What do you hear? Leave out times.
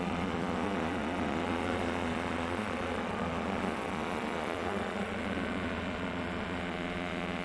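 The motor of a small aircraft runs steadily at cruise.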